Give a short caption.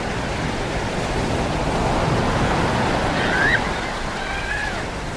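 Ocean surf breaking and washing up a sandy beach: a steady, loud rush of water.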